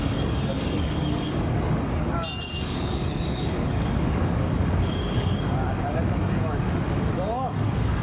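Steady noise of street traffic going by, dense and loud.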